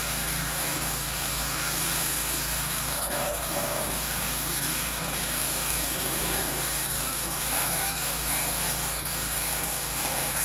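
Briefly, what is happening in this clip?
A motor or machine running steadily: a constant hum with a hiss over it and faint clicks now and then.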